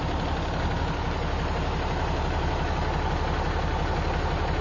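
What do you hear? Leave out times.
Cummins ISM 10.8-litre six-cylinder diesel engine of a 2006 International 7600 dump truck idling steadily.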